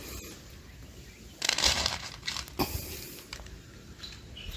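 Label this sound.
cat kibble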